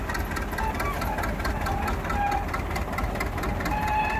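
ChTZ T-100M crawler bulldozer's diesel engine running steadily with a fast even clatter while the dozer pushes a heap of gravel chippings with its blade, with short high squeaks now and then.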